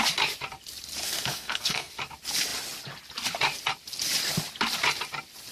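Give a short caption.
Water being bailed out of a shallow muddy pool with a plastic bucket.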